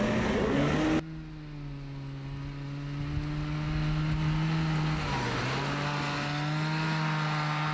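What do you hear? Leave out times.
Kawasaki 440cc two-stroke snowmobile engine driving a go-kart flat out on a top-speed run.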